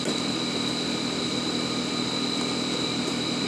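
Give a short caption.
A steady mechanical hum with a thin high whine runs throughout.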